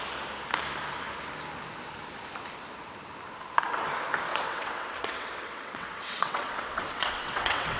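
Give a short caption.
Scattered sharp clicks and taps over a low background hiss.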